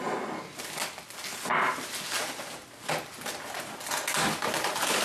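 Plastic cling wrap crinkling and rustling as it is pulled off the roll and pressed around a bowl, with irregular clicks of handling and one sharp knock a little under two seconds in.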